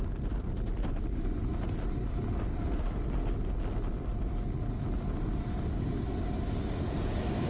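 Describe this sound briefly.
Wind rushing over the microphone of a camera on a road bike ridden hard at race speed, with a steady faint hum from the bike.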